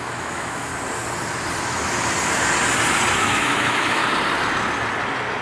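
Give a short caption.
A bus driving past close by.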